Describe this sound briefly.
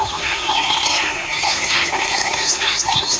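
Wild bush ambience of many small calling animals.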